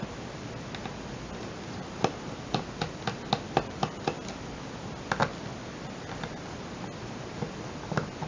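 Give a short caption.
A small screwdriver tip scraping and prying at the glued front panel of a ROCKR Bluetooth speaker.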